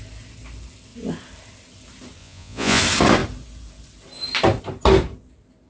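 Oven rack with a tray of turkey wings pushed in with a short scrape, then the oven door shut with two clunks about four and a half seconds in, the second the louder.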